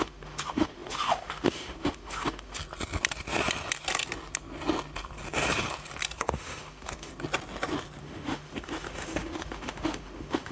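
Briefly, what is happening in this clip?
Person biting and chewing a block of packed shaved ice: a steady stream of crunching and crackling.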